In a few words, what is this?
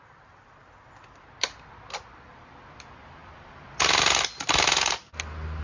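airsoft gun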